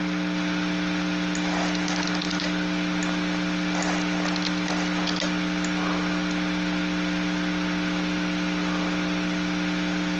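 Steady electrical mains hum, with scattered faint clicks of a computer keyboard and mouse about one and a half to five and a half seconds in.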